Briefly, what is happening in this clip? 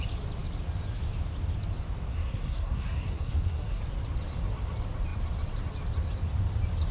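Birds chirping and trilling on and off over a steady low rumble, the kind of rumble left by wind on the microphone or far traffic.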